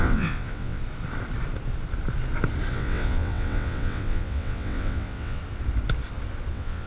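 Snowboard sliding and scraping over snow at speed: a steady hiss over a low rumble, with a couple of sharp clicks.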